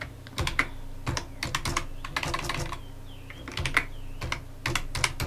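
Computer keyboard typing: irregular keystrokes, starting about half a second in, as a word is typed.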